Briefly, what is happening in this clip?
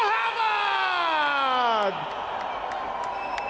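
A ring announcer's long, drawn-out call of a fighter's name over the arena PA.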